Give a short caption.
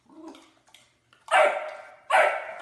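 Labrador retriever barking in short sharp barks.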